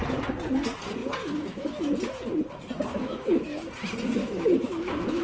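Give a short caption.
A flock of domestic pigeons cooing together, many overlapping low coos running on without a break, with scattered light clicks among them.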